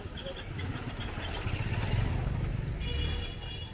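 A motor scooter passing close by, its engine growing louder to a peak about two seconds in and then fading, amid people's voices on the street.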